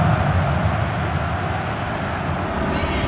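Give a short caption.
Football stadium crowd cheering and clapping after a home goal, the noise slowly dying down.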